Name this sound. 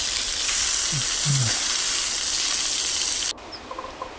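frying pan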